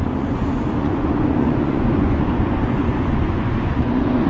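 Steady low rumble of distant motor noise, even throughout with no distinct events.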